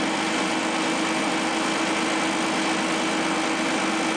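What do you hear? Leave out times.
Generator set's engine running at a constant speed, a steady hum with one strong unchanging tone over mechanical hiss. The generator is putting out about 230 V.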